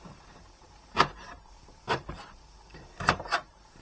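Kitchen knife cutting through broccolini stems onto a cutting board: a few separate sharp chops, the first the loudest.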